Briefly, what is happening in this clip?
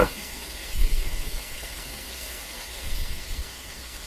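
Ground beef and onions sizzling steadily in a frying pan as they are sautéed and stirred.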